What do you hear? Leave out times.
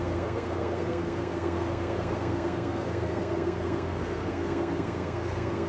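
BMW B58 turbocharged 3.0-litre straight-six with a catless downpipe, running at a steady engine speed on the dyno with no rev change. It makes a loud, even drone.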